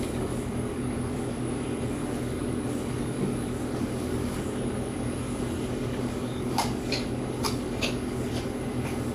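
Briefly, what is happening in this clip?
Steady mechanical hum with a thin high tone above it, and scattered short crunches and clicks as a white-tailed deer chews carrots taken from the hand.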